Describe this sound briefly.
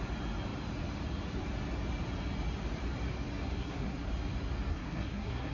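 Steady hum of a C751B MRT train standing at a platform with its doors open, its air-conditioning and onboard equipment running, along with the open station's ambience.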